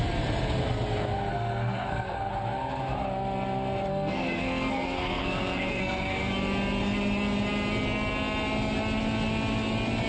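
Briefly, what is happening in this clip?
Mazda Miata race car's four-cylinder engine heard from inside the cabin, pulling hard.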